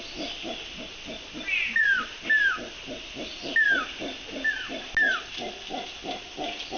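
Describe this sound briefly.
Howler monkeys calling faintly in reaction to an earthquake's shaking.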